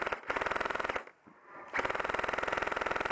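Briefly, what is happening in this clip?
M4-style airsoft rifle firing on full auto: two long bursts of fast, evenly spaced shots.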